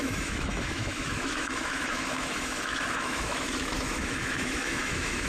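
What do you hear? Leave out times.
Mountain bike riding along a dirt singletrack trail: a steady rushing of tyres on dirt and the bike's rattle, with scattered knocks as it runs over bumps.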